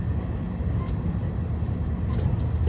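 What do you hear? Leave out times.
Passenger train running along the line, heard from inside a carriage: a steady low rumble from the wheels and running gear, with a short rattle now and then.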